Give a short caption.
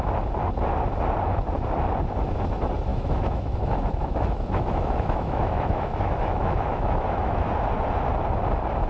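Steady, loud wind rush buffeting the microphone of a Honda CBF600 motorcycle on the move, drowning out most other sound.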